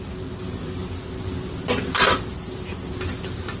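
Two short clicks close together about halfway through, from a metal crochet hook being set down on a wooden tabletop; otherwise quiet.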